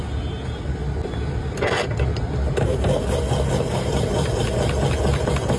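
Hand-cranked spiral cutter turning a skewered green banana through its blade: a sharp start about one and a half seconds in, then a steady rasping of the fruit being cut into a spiral. A steady low engine hum runs underneath.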